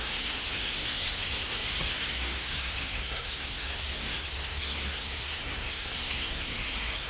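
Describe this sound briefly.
Huge flock of dark songbirds calling all at once, a dense, steady, hiss-like din of countless overlapping chirps.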